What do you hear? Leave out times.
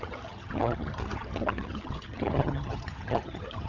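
Kayak paddling: a double-bladed paddle dipping into the water.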